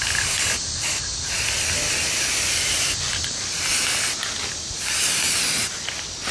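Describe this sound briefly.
Aerosol spray paint can spraying with a steady hiss, in a string of long sprays broken by brief pauses as the paint is laid on.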